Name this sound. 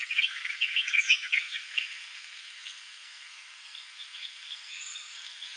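birds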